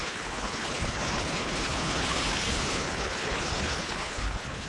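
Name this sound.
ocean waves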